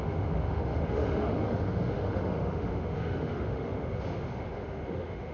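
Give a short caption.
MTR Tuen Ma Line train running at speed, heard from inside the car.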